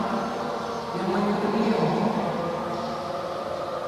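A man's voice speaking in a reverberant hall, steady and continuous.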